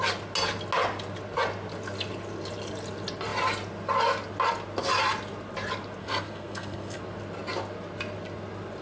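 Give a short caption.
Metal spoon stirring a watery onion masala in a non-stick pot, scraping and clinking against the pot's sides and bottom in irregular strokes.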